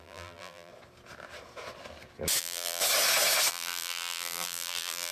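Spray can hissing in one continuous spray of about three seconds, starting suddenly about two seconds in and cutting off sharply, as the compartment of an RC hydraulic excavator is washed out. Before it come faint handling sounds.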